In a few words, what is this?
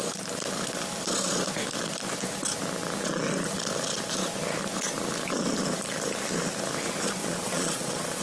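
cat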